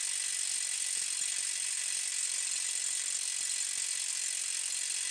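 Cordless impact wrench hammering without a break on a tight front axle nut, a steady high-pitched buzz.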